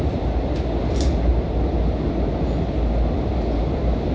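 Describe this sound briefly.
Long Island Rail Road commuter train running at speed, heard from inside the passenger car: a steady low rumble of wheels on rail.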